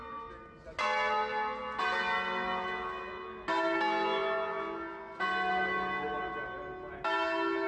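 Church tower bells ringing a festive peal: bells of different pitches struck one after another, about six strokes at uneven spacing, each ringing on and fading into the next.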